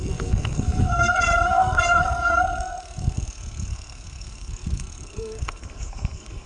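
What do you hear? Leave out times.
Wind rush on a handlebar-mounted action camera and gravel-bike tyres rumbling over a dirt trail.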